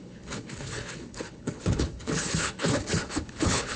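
Hands handling a cardboard box and its foam packing insert: light rustling, then from about two seconds in a series of knocks with rubbing and scraping between them.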